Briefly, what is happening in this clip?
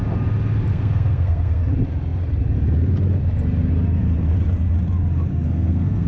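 An engine running steadily and loudly.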